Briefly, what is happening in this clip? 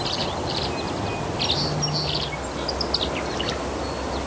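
Small wild birds calling.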